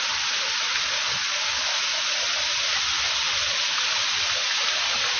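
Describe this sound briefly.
Water running and splashing over mossy rocks in small cascades, a steady rushing sound.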